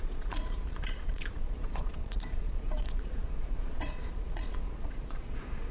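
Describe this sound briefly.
A person chewing a mouthful of soft instant noodles, with a string of small, sharp mouth clicks.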